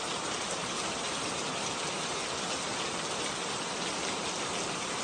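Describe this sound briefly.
Steady rain sound: an even hiss with faint scattered ticks, unchanging throughout, laid over the pictures as a background track.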